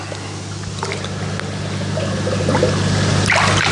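Aerated koi pond water splashing and trickling, growing louder toward the end as a cuvette is dipped in, over a steady low hum. A single click comes about one and a half seconds in.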